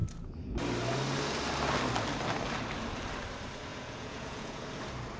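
A compact sedan drives along a paved drive, its engine running and tyres rolling over the pavement. The sound sets in abruptly about a second in and slowly fades as the car slows.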